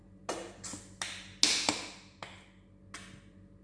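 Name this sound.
squeeze bottle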